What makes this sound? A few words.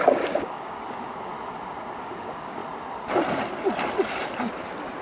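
water splashing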